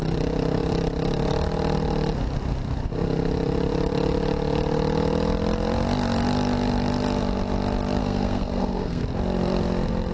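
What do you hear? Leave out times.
Dirt bike engine running under load, the pitch climbing as it revs and dropping back several times as the rider shifts or rolls off the throttle.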